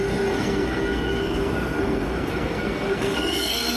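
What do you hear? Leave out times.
Renfe Cercanías electric multiple units running on station tracks, including a Civia series 465, with a steady hum and rumble of wheels on rail.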